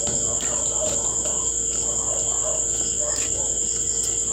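Spatula stirring beef and onions in a frying pan, with a few light clicks against the pan, over a steady high-pitched tone.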